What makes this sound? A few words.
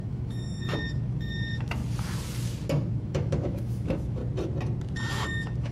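cordless drill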